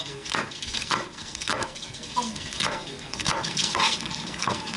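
Chef's knife chopping green onion and then cabbage on a wooden cutting board: about seven sharp knocks of the blade striking the board, spaced roughly half a second to a second apart.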